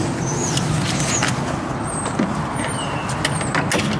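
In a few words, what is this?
outdoor ambience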